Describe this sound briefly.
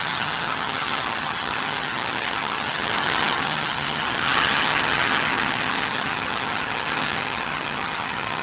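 Steady rushing vehicle noise at a commuter rail platform.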